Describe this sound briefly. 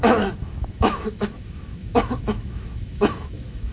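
A man coughing again and again in short, irregular fits, as someone sick with flu, over a steady low rumble.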